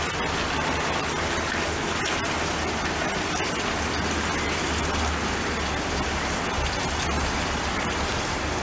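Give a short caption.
Steady hiss of rain falling.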